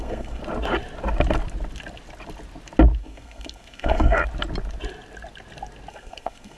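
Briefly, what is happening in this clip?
Water sloshing and bubbling around a spearfisher's camera as it moves at the surface and underwater, in irregular surges, with a few sharp knocks of gear.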